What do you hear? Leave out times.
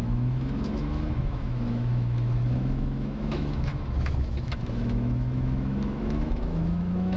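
Car engine heard from inside the car.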